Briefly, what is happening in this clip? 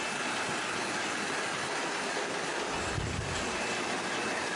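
Rotary dishwasher-tablet press running steadily alongside its vacuum powder feeders: a continuous loud mechanical noise with a thin steady high whine.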